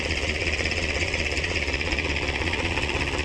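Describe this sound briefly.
Tractor engine running steadily at constant speed, driving a tractor-mounted crop sprayer's pump while spraying is under way.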